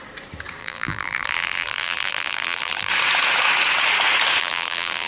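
A group of people applauding, the clapping building up about a second in and easing off near the end. A few soft low thumps come in the first second.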